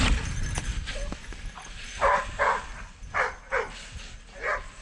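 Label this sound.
dog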